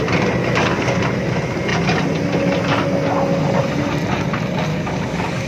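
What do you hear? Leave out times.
JCB crawler excavator's diesel engine running steadily as the machine drives down off a flatbed truck.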